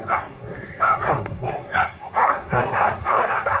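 A dog barking repeatedly, short barks coming several times a second.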